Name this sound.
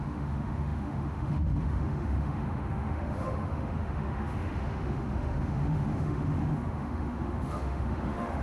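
garbage truck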